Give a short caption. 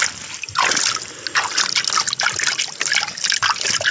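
Hands scooping and splashing shallow muddy water.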